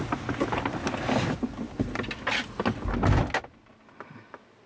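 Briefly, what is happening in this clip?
Rustling and rattling of a paper gift bag and movement inside a car as the door is opened.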